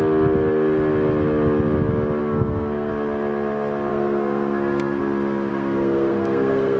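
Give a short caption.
E57 electromechanical civil-defence siren sounding a steady chord of several tones, its pitch sinking slowly as it winds down. Its rain canopy is rusted through with a hole.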